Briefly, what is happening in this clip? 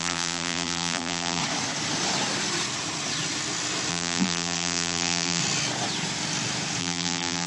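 Water spraying onto a motorcycle during a wash, a steady hiss.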